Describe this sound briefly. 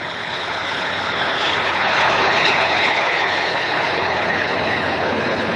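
Freight trains rolling past in snow, with abrupt cuts between passes. First a train goes by close with a steady pitched tone over the rolling noise.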